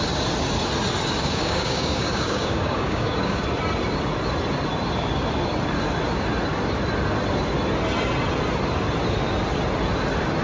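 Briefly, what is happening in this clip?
Steady noise from a Mumbai Western Railway suburban electric (EMU) train standing at the platform.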